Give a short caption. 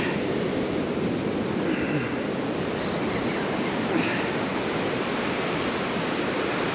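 Ocean surf breaking and washing up the beach: a steady rushing noise with a few faint short sounds over it.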